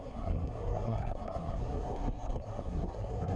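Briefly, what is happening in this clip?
Motorcycle engine running at steady cruising speed, with wind and road rumble over the microphone.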